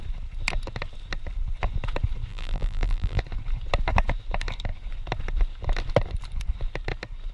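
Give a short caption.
Mountain bike running down a rough dirt and gravel trail: a constant clatter of short knocks and rattles as the bike jolts over stones, over a steady low wind rumble on the microphone.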